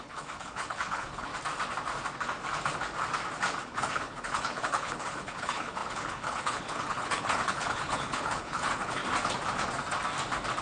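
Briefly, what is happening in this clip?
Hooves of a small herd of horses and men's boots clattering on the deck of an old steel railway bridge as the horses are led across at a walk, a dense run of knocking strikes that slowly grows louder as they come closer.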